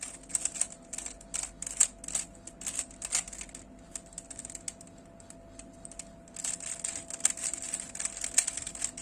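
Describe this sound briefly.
Stickerless plastic 3x3 puzzle cube being turned quickly by hand: rapid clicking and clattering of the layers, in runs with short pauses between them.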